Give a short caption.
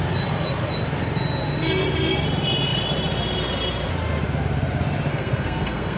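Two-wheeler engine running steadily with a low rumble amid street traffic.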